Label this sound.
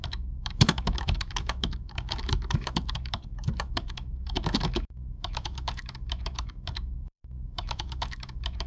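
keyboard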